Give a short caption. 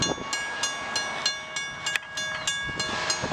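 Approaching diesel freight locomotive sounding its multi-note air horn in repeated long blasts with short breaks. The train's rumble builds underneath as it nears.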